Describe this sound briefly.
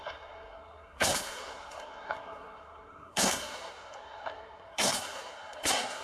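Five pistol shots.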